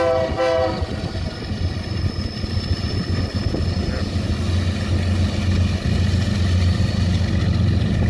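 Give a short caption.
BNSF diesel locomotives hauling a loaded coal train approach on a curve, their engines rumbling steadily and growing louder.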